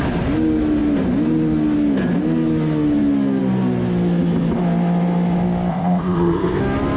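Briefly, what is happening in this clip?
Yamaha FZ09 inline-three motorcycle engine driving a race car, heard from the cockpit at racing speed. It starts at high revs.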